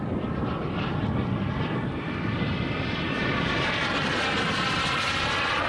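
The Jetsmunt M210 turbine of a 1/5-scale Dassault Rafale model jet in flight: a steady jet roar that gets louder about halfway through as the model passes. Over it, a phasing whoosh sweeps up and then down in pitch.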